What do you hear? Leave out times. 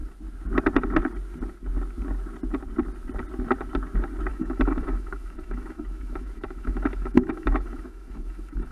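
Rumble and handling noise on an action camera carried up a steep dirt climb by a rider pushing a mountain bike, with irregular knocks, clicks and rattles from the bike and the walking.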